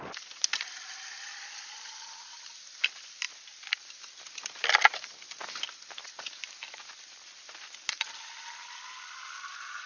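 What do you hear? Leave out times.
Windshield washer fluid poured from a plastic jug into the sawmill's blade-lubrication water tank, its tone rising as the tank fills, mixed with clicks and knocks from the tank cap and jug being handled.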